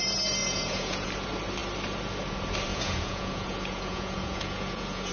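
Coffee capsule filling machine running: a steady mechanical hum from its conveyor drive with a few light clicks, and a high hiss that fades out about a second in.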